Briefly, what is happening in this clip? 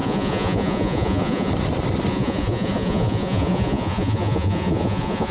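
Motorcycle engine running steadily while riding over a rough, stony dirt track, with wind buffeting the microphone.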